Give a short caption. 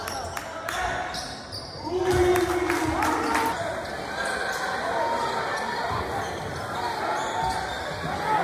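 Live courtside sound of high school basketball in a large gym: the ball bouncing on the hardwood court, with indistinct voices of spectators and players throughout.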